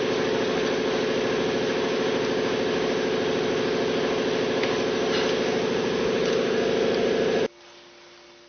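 Shop air compressor running steadily and loud, then cutting off suddenly about seven and a half seconds in, leaving only a faint hum.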